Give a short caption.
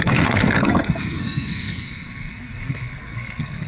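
A scuba diver breathing through a regulator underwater.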